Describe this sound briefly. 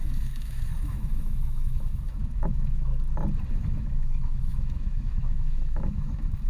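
Low, steady rumble of a boat's twin Mercury outboard motors idling.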